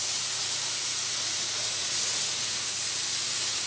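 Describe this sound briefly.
CNC plasma torch cutting metal plate: the arc and its gas jet give a loud, steady hiss, with a low steady hum beneath it.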